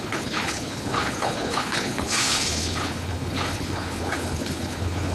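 An arnis stick swishing through the air in a run of strikes, with short taps and scuffs of shoes on a tiled floor. A low steady hum comes in about two and a half seconds in.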